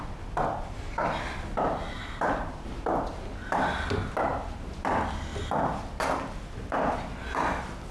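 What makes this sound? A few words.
footsteps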